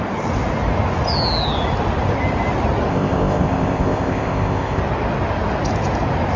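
Steady low rumble of background road traffic with some low buffeting, and a single short falling whistle about one and a half seconds in.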